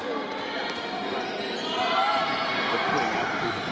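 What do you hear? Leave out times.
Youth basketball game on a hardwood gym floor: sneakers squeaking as players cut and stop, with voices calling out on court.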